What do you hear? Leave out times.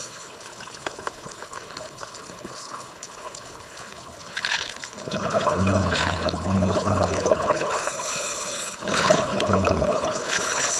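Scuba diver breathing through a regulator underwater.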